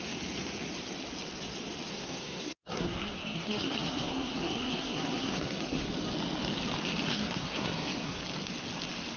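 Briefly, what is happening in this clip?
Trout fillets frying skin-side down in butter in a steel pan on a gas camp stove: a steady sizzle.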